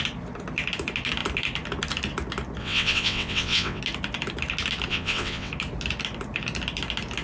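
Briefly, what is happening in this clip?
Continuous typing on a custom Alice-layout mechanical keyboard with an acrylic case and full acrylic plate, lubed and filmed Everglide Waterking linear switches and PBT keycaps: a soft, thocky clatter of keystrokes, the soft quality coming from slightly overlubed switches.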